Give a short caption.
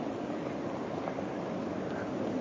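Steady outdoor city ambience: a low wash of distant road traffic, with a few faint light ticks.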